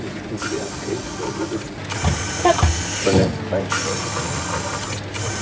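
Motors of three bionic prosthetic fingers on a test rig, whirring in repeated bursts of about a second and a half that start and stop sharply as the fingers close and open, with a few knocks about halfway through.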